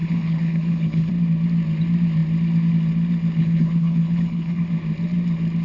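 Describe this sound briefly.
Personal watercraft (jet ski) engine running steadily under way, with water spray rushing off the hull.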